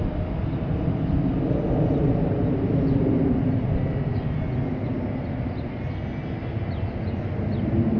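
Wind rumbling on the microphone, with the faint wavering whine of a small RC parkjet's brushless motor and propeller flying at a distance.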